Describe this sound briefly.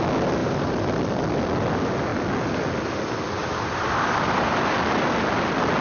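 Helicopter running steadily, heard from aboard, with rotor and wind noise.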